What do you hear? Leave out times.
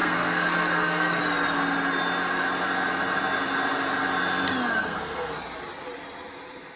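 1978 Hoover Concept One upright vacuum cleaner running on carpet.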